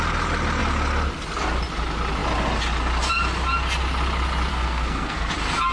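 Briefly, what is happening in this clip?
Diesel engine of a DAF ten-wheeler dump truck, a heavy low rumble rising and falling as the truck creeps through a gateway into the yard.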